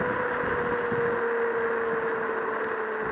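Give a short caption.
Joyor S5 electric scooter riding along a street: a thin motor whine over the rush of wind on the microphone and tyre rumble.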